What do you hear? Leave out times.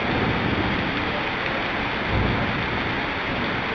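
Heavy rain pouring steadily, with low rumbles of thunder swelling underneath.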